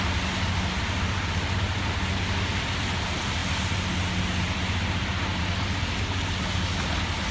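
Diesel engine of a Liebherr 954 long-reach demolition excavator running steadily, a low hum over an even hiss of outdoor noise.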